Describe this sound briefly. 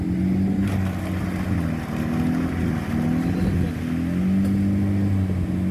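Nissan Terrano 4x4 engine labouring under load as it climbs out of a river up a steep muddy bank, revs rising and falling.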